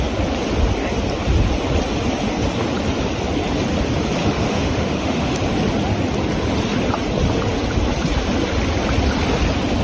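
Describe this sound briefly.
Fast-flowing, turbulent Ganges river rushing steadily past.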